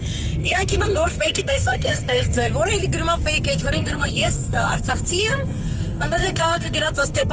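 A woman talking continuously inside a moving car, over the steady low rumble of the car's road and engine noise in the cabin.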